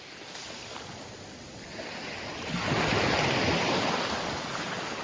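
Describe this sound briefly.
Small Mediterranean waves breaking and washing up a shore of coarse sand and scattered pebbles.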